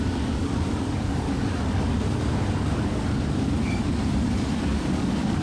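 Low, steady rumble of a Boeing 737-800 airliner's CFM56 jet engines on final approach, growing slightly louder as it comes closer.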